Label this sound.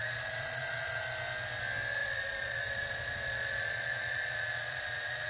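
drone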